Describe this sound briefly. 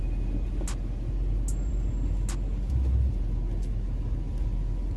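Car heard from inside the cabin as it drives on a snow-covered road: a steady low rumble of engine and tyres.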